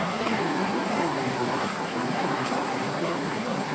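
Steady outdoor background hiss with a thin, steady high-pitched whine above it; no monkey calls stand out.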